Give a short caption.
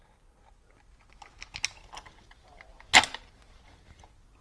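Scattered small metallic clicks and taps of needle-nose pliers working the coiled steel mainspring inside a Cheney phonograph motor's spring barrel, hooking the spring's inner end onto the arbor.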